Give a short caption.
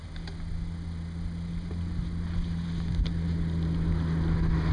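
A car approaching along the road, its engine hum and tyre noise growing steadily louder as it nears.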